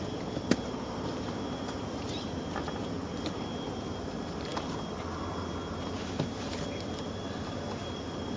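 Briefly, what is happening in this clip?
Steady chorus of insects in thin high tones, with a few light knocks of footsteps on the slatted wooden floor.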